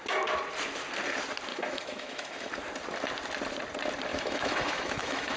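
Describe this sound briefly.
Mountain bike rolling over a gravelly, sandy canyon track: tyres crunching with a continuous rattle and many small clicks and knocks from the bike.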